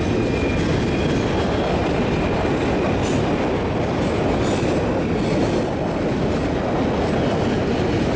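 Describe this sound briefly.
Freight cars of a long CSX train rolling past: a steady rumble of wheels on rail with some clickety-clack over the joints.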